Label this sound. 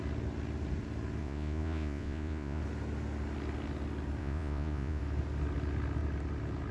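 airplane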